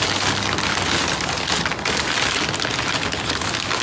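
Crumpled brown kraft packing paper rustling and crinkling as it is pulled apart by hand, a steady run of small crackles.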